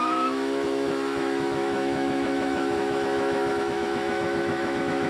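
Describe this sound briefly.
Honda Civic hatchback's engine held at high revs in a burnout, the front tyres spinning in their own smoke.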